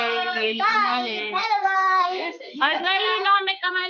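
A young boy singing with held, wavering notes, breaking off briefly in the middle before going on.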